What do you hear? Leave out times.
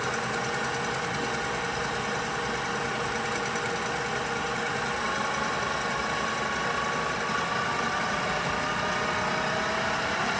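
Colchester Student lathe running steadily while its tool takes a facing cut across a large spinning metal disc.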